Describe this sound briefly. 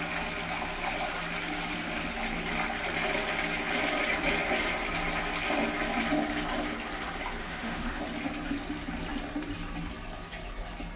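A 1970s Armitage Shanks toilet with a low-level cistern being flushed.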